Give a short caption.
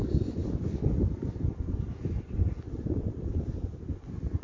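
Wind buffeting the microphone: an uneven low rumble that rises and falls throughout.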